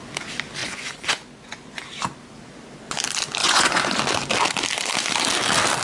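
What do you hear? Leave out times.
Clear plastic food packaging crinkling as it is handled: a few crisp crackles.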